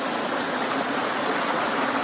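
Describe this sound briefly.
Water of a stream flowing in a steady, even rush.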